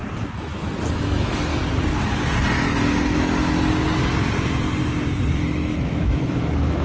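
Road traffic of cars and motorbikes on a busy street, a steady low rumble that grows louder about a second in as a vehicle's engine hum comes by and holds for a few seconds.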